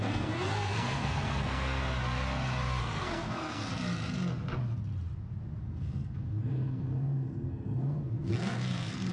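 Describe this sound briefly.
Coyote Stock drag-racing Mustang with a Ford 5.0 Coyote V8 doing a burnout at the starting line.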